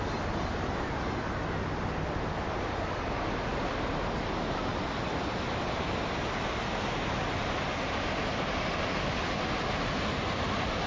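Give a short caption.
Ocean surf: a steady rush of small waves breaking and foaming water washing through the shallows.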